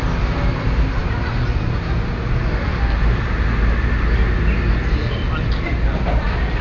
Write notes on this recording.
Standing on the roadside, Traffic Sound, Tourist, Birdsong, Binaural recordings, Sony PCM D50 + Soundman OKM II